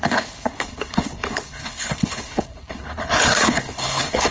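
Scissors slicing along packing tape on a cardboard box: a run of small clicks and scrapes, then a louder tearing rip about three and a half seconds in as the tape comes apart.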